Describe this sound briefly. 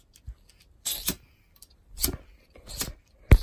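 Handling noises.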